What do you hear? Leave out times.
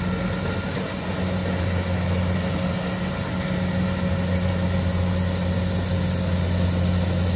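Kubota DC68G combine harvester running steadily as it cuts ripe rice: a steady low engine drone.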